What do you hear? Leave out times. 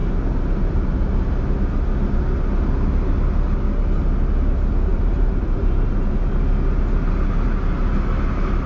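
Vehicle on the move: a loud, steady low rumble of engine and road noise.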